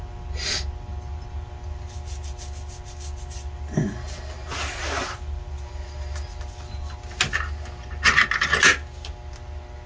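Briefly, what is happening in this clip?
Small metal carburetor parts being handled: scattered light clicks, taps and short scrapes against the carburetor body and a metal parts tray.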